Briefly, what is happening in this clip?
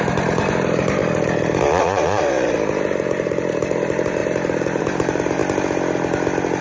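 Ironhorse-built hybrid Husqvarna chainsaw running at full throttle while bucking a large log.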